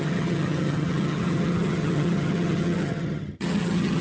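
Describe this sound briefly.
Kubota DC70 combine harvester's diesel engine running steadily under load as the machine cuts rice, a constant low hum.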